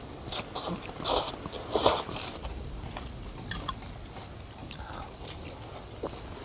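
Close-up eating and table sounds: a few crunchy bites and chewing in a cluster during the first half, then scattered light clicks of a ladle and chopsticks against the pot and bowls.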